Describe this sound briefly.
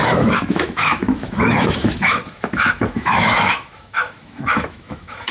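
Two dogs, an adult and a puppy, play-fighting, with quick irregular bursts of dog vocalizing and scuffling throughout.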